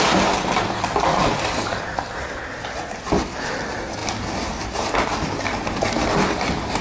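A dog rooting with its nose through crumpled newspaper in a cardboard box: irregular rustling and crinkling of paper with scattered light knocks, one a little stronger about halfway through.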